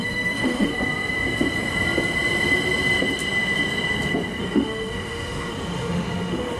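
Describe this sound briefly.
Electric multiple-unit train pulling away from the platform.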